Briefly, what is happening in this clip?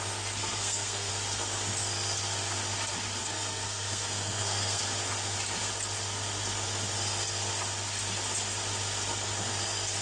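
Automatic nail polish filling and capping machine running: a steady motor hum and whir from its indexing table and capping heads, unchanging throughout.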